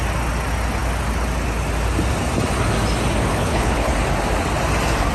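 Mitsubishi Lancer Evolution VI Tommi Makinen Edition's turbocharged four-cylinder engine idling with a steady low rumble through its sports muffler.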